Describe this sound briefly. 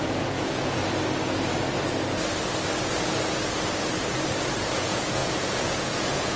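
Boat under way: a steady engine hum beneath a loud, even rush of water and air.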